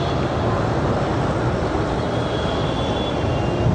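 Steady rumble of road and engine noise from a moving vehicle, with faint high whining tones now and then.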